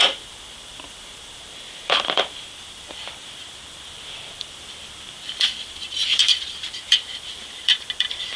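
Metal slide carrier of a vintage Argus slide projector clicking and clinking as it is slid out and handled. There is a sharp click at the start, a quick double click about one and a half seconds in, then a scattered run of lighter clicks through the second half.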